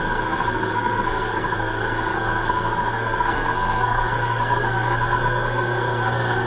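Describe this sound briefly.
Motorcycle engine running at a steady cruise, with wind and road noise.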